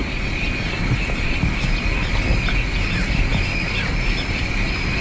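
Insects chirring in a steady, high-pitched chorus, joined for about two seconds, from about half a second in, by a faster, higher pulsing trill, over a faint low rumble.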